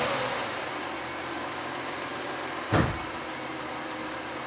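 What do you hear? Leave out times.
Toyota Sienna V6 starting for the first time after an engine rebuild.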